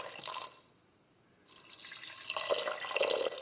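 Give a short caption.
A thin stream of water pouring into a steel pressure cooker pot and splashing onto beef and potato pieces.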